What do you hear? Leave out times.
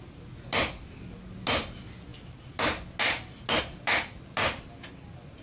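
Hand forging.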